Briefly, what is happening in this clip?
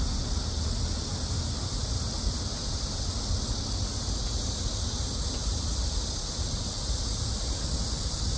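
Outdoor ambience: a steady low rumble under a high, even chorus of insects.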